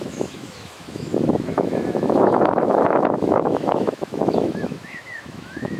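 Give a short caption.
Leaves and grass rustling in irregular bursts.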